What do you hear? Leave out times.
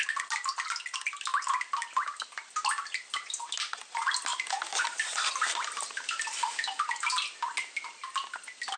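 Water splashing and trickling onto a wet aluminium cylinder head, a dense run of irregular splashes and drips.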